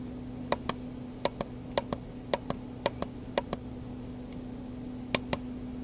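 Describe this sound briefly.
Buttons on a GQ GMC-500 Geiger counter being pressed to step through its menus. Most presses give a pair of small clicks (press and release), about a dozen in all at irregular intervals, over a steady low hum.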